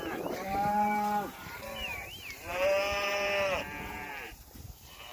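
Cattle in a herd being driven, mooing: about three long, drawn-out moos, one after another, from different animals.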